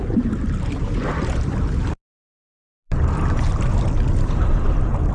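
Small lake waves lapping and gurgling against shoreline rocks, a steady low wash. A little over one and a half seconds in, the sound cuts out to dead silence for about a second, then resumes.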